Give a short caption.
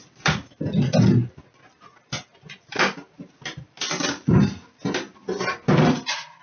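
Metal Upper Deck Series 2 hockey card tin and its wrapped card packs being handled and opened on a glass counter: a string of separate clicks, knocks and rustles at an uneven pace.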